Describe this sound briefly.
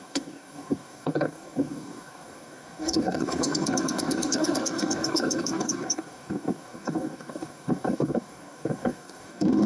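Bench drill press motor running steadily while drilling through a 6 mm thick solid copper bar.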